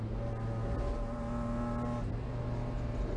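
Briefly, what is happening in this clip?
BMW race car engine pulling hard under throttle, its pitch climbing steadily.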